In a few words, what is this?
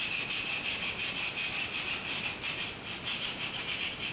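wire brush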